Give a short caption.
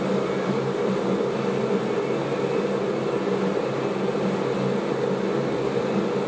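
A steady, unchanging mechanical drone like a running electric motor or fan, with a hum in the low-middle range.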